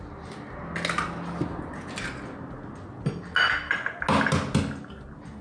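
An egg being cracked on the rim of a plastic blender jar: a few faint rustles, then one sharp knock and a quick cluster of clicks as the shell breaks and is pulled apart.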